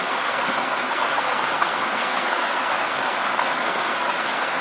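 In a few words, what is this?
running water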